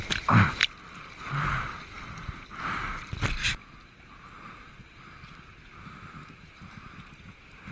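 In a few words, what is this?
water splashing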